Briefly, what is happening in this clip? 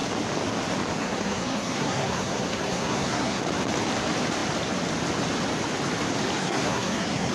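Fast-flowing floodwater rushing past in a steady, even hiss of moving water, with a few brief clicks.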